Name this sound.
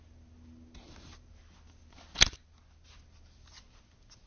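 click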